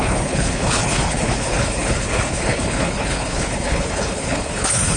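Indian Railways WDM3A diesel locomotive running as it rolls slowly along the track, a steady heavy engine rumble. Short sharp hisses come about a second in and again near the end.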